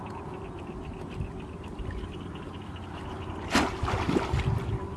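Shallow water sloshing and trickling around woven bamboo fish traps as they are handled under the surface, with one sudden loud noise about three and a half seconds in.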